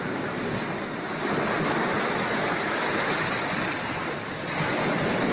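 Waves washing onto a rocky beach: a steady rushing noise that swells about a second in and again near the end.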